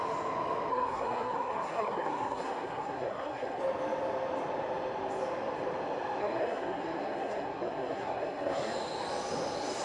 Sanchong District, New Taipei City - MRT Luzhou-Orange Line
Riding the MRT Luzhou/Orange Line (Sanhe Jr. High School Station to Minquan W. Road Station). Stereo mics (Audiotalaia-Primo ECM 172), recorded via Olympus LS-10.
New Taipei City, Taiwan, 30 November 2019